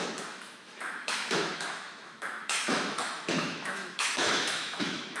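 Table tennis rally: the celluloid ball is struck by the rackets and bounces on the table in a string of sharp, irregular knocks about every half second, each echoing briefly off the sports hall. The loudest hit comes at the very start.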